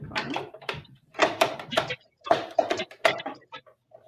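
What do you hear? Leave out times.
Scattered clicks and knocks of hands working a Juki MO-1000 air-threading serger, readying it to sew a stitch.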